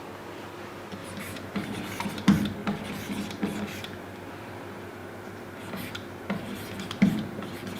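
Pen tapping and scraping on an interactive whiteboard while numbers are written by hand, in two spells of short strokes and taps; faint.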